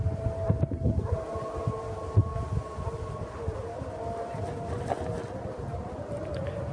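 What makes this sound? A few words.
wind noise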